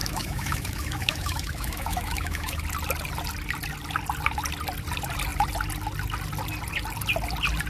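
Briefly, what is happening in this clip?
Shallow creek water trickling and babbling over pebbles, a steady close crackle of small ripples with a low rumble underneath.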